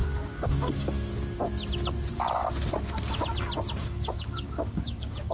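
A young chick peeping over and over in short, high, falling notes while hens cluck, with one short, louder burst about two and a half seconds in.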